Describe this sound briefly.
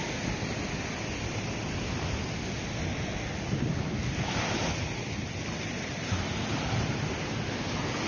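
Small surf breaking and washing up a sandy beach, with wind buffeting the microphone as a low rumble.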